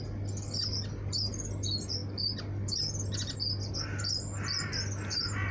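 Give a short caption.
A flock of waxbills chirping constantly: many short, high, thin calls in quick succession.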